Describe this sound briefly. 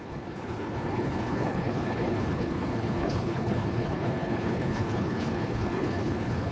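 Church bells ringing at a distance, their tones faint and coming and going over a steady city rumble.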